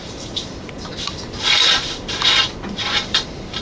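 Dry, crumbled forest moss rustling and crackling as hands fluff and spread it in a stainless steel bowl, in a run of short scratchy swishes, the loudest about two seconds in.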